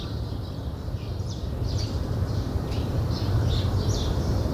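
Small birds chirping in many short, high calls over a steady low background rumble.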